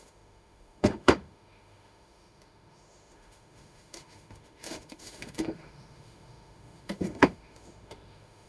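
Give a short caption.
Scattered sharp knocks and clicks of hands handling and working old gauges loose from a moulded boat dashboard, some coming as quick double knocks.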